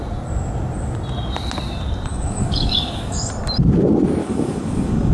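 Outdoor ambience with small birds chirping a few short times, a sharp click about one and a half seconds in, and a brief low rumble about three and a half seconds in.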